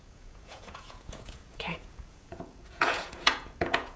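A deck of tarot cards being handled and cut into two halves, the cards rustling against each other about three seconds in, followed by a couple of sharp taps near the end.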